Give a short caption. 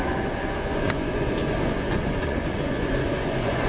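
Citroën C1 race car's 1.0-litre three-cylinder petrol engine running hard under load, with tyre and road rumble, heard from inside the cabin. The engine note rises and falls as the revs change.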